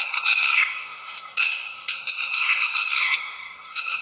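A series of high, honking animal calls, about four in a row. Each holds a steady pitch and then glides down at the end.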